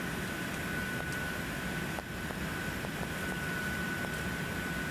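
Steady cabin noise inside an Airbus A380 climbing out after takeoff: engine and airflow noise from its Rolls-Royce Trent 900 engines with a steady high whine. Faint crackles from the camera's microphone overloading in the loud noise come through, one sharper crackle about two seconds in.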